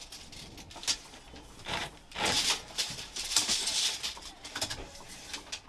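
Clicks and knocks of wood and tools being handled on a workbench, with a stretch of scraping or rustling in the middle.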